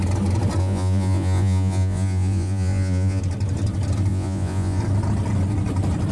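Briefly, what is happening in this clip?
First-generation Chevrolet Camaro SS V8 idling steadily.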